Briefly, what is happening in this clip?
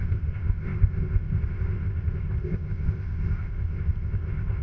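1995 Polaris Indy 500 snowmobile's two-stroke twin engine running under way, its pitch rising and falling again and again as the throttle is worked.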